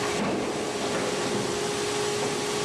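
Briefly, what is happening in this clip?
WRAVOR WRC 1000 horizontal band sawmill sawing a squared timber: a steady, loud cutting noise with a constant whine.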